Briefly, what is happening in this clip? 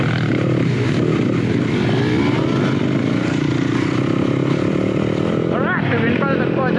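A Yamaha dirt bike's engine is ridden hard over rough ground, with the revs rising and falling continuously as the throttle is worked.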